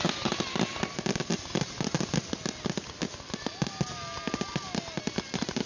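Ground-fired fireworks going off in a rapid, dense string of pops and bangs, several a second, with no letup.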